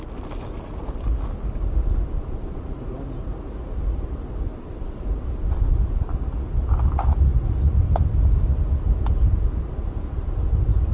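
Wind buffeting the microphone as a low rumble, growing stronger about halfway through, with a few light clicks as fishing tackle is handled.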